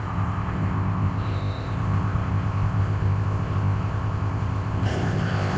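Food truck's engine running and road noise, heard from inside the cab while driving, as a steady low hum that grows slightly louder. The tone shifts about four and a half seconds in.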